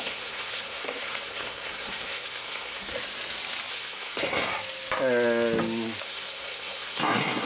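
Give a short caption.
Food sizzling in hot oil in a wok and being stirred with a wooden spatula: a steady sizzle throughout.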